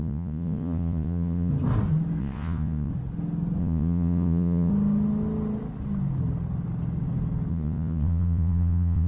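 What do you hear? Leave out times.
Dodge Challenger R/T's 5.7-litre Hemi V8 heard from inside the cabin while driving. Its note rises and falls with throttle and gear changes.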